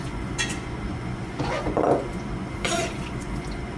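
Hand-chopped raw pork and chicken being scooped off a cutting board into a stainless steel bowl: a few soft, wet handling sounds over a low room hum, the clearest about halfway through.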